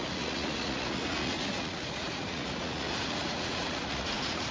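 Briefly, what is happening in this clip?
Loaded flatcars of a freight train rolling past, a steady rumble of steel wheels on the rails.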